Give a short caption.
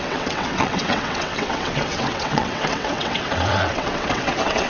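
Steady rain falling outdoors, a continuous hiss with scattered sharp drip taps.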